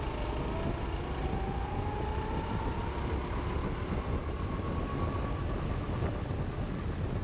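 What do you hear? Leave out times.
A 9 hp go-kart engine running hard.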